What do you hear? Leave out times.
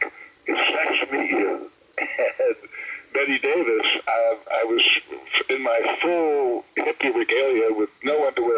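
Speech only: a person talking in steady phrases, the voice thin with little low end.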